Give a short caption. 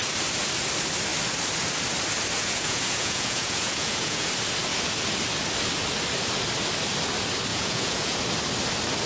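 Muddy floodwater in a flash flood pouring over a rock ledge in a desert wadi.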